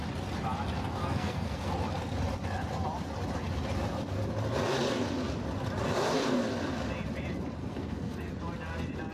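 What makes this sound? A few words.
car engine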